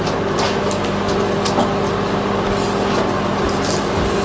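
A steady low mechanical hum in a room, with a few faint clicks.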